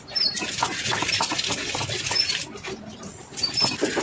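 A round hand-held grinding stone knocking and pressing onion pieces against a flat stone slab, giving irregular knocks a few times a second, with a short quieter pause about two-thirds of the way through.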